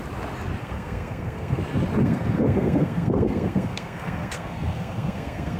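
Wind rumbling on the microphone, with some rustling in the middle and two faint ticks near the end.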